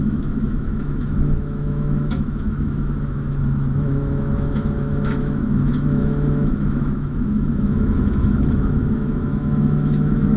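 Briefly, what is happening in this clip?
BMW E36 318is four-cylinder engine heard from inside the cabin while lapping a race track.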